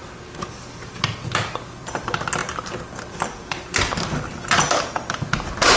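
Irregular sharp clicks and taps, sparse at first and then louder and closer together from about three and a half seconds in.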